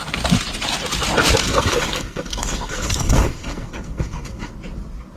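A Labrador retriever panting close by after a retrieve, in soft irregular puffs, with a few light clicks of movement.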